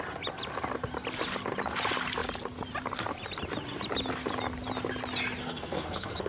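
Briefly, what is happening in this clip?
A group of ducklings peeping: many quick, short, high peeps overlapping one another. Beneath them runs a steady low hum.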